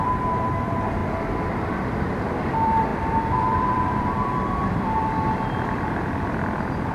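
Steady rumble of a KRL Commuterline electric train at the platform, with faint held tones that step up and down in pitch.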